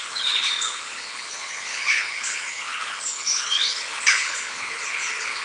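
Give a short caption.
Birds chirping and singing: many short, high calls and quick whistled glides, scattered throughout, over a faint steady hiss.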